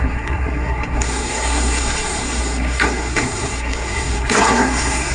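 Metal barbecue tongs clicking against a charcoal grill's wire grate while handling pork ribs: a sharp click about three seconds in and a louder one about four and a half seconds in, over a steady low hum.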